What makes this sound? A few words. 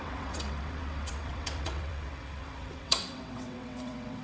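Allen key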